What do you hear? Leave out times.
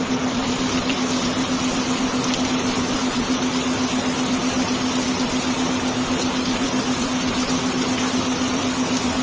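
Steady recording of gentle rain, an even hiss with no breaks, layered with a constant low tone.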